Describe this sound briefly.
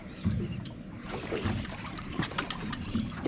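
Water sloshing against a small boat, with irregular knocks and clatters scattered throughout.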